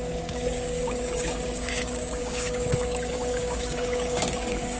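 Water trickling and dripping off a wet cast net as it is handled and gathered, with scattered small clicks and a steady hum underneath.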